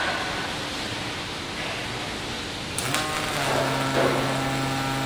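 Robotic arc welder welding a steel trailer chassis frame: a steady hiss, then a little past halfway a sudden change to a steady low buzzing hum.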